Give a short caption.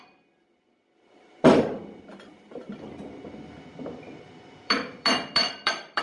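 Hammer tapping a snowmobile drive clutch on a vintage Rotax engine's crankshaft to knock it loose.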